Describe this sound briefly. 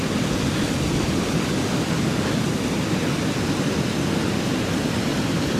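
A steady, even rushing noise with no breaks or separate sounds, heaviest in the low range.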